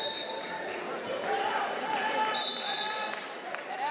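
Two whistle blasts, a short one just after the start and a longer one about two and a half seconds in, over spectators shouting in a gym with the wrestling mat thudding.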